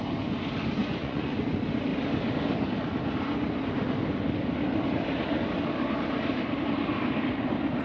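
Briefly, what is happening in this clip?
Freight train rolling past with a steady rumble of wheels on rail.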